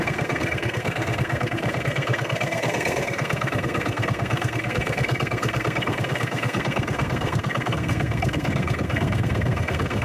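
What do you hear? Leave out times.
Small engine of an outrigger fishing boat running steadily under way, a fast, even chugging.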